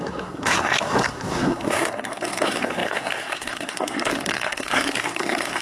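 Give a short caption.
Mountain bike riding over a rocky singletrack, heard from a camera on the bike or rider: irregular rattling, clicks and knocks, with a few sharper knocks along the way.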